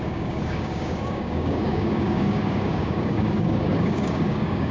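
Cummins ISL9 diesel engine of a NABI 40-SFW transit bus running under way, heard from inside the bus. Its low drone grows louder about two seconds in, then eases slightly near the end.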